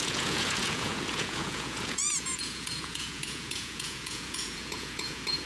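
Hammer striking a metal tent stake over and over, about three blows a second, each with a short metallic ring. The stake is being driven into gravel ground frozen solid, which it barely goes into.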